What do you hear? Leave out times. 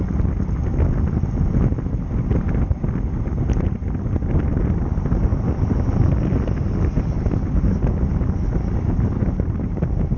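Wind rushing over a riding cyclist's camera microphone at speed: a steady low rumble.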